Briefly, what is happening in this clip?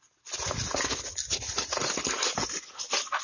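Cardboard box being unpacked by hand: a printed card sleeve slid off and the flaps pulled open.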